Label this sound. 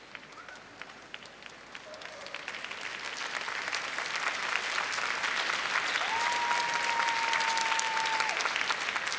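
applause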